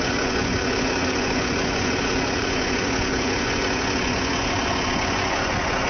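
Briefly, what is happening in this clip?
Engine idling steadily, with an even hum that does not change.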